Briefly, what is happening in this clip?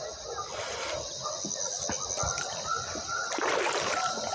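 Evening lakeside ambience: a steady high insect drone with a few short bird chirps.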